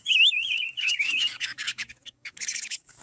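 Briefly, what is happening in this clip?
Silver-eared mesia singing.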